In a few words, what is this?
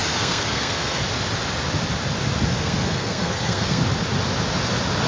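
ocean waves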